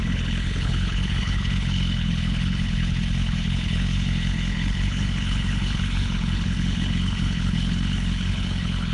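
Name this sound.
motorcycle engine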